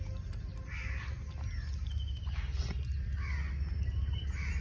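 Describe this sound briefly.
Repeated short, harsh animal calls, caw-like, scattered through the whole stretch over a steady high-pitched whine and low rumble.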